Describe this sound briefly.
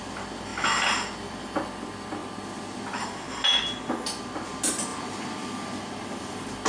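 A plastic vacuum food container and a plate are handled and the container is opened, giving separate knocks and clatters.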